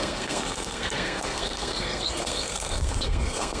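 Footsteps on dry leaf litter and twigs: a few scattered, soft steps and snaps.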